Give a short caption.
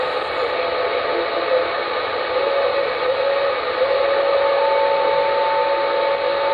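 SSB CB radio receiving on channel 38 with steady band-noise hiss from its speaker.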